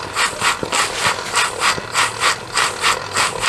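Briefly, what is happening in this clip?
Model steam beam engine with a brass boiler running.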